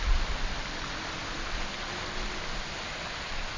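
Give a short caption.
Steady rushing of water pouring down an artificial waterfall.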